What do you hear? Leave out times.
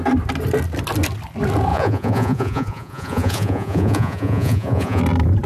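Wet triple (trammel) fishing net being hauled by hand over the gunwale of a small wooden outrigger boat: irregular rustling and sharp knocks against the hull, with water sloshing and dripping.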